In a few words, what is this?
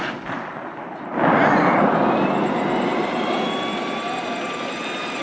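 tank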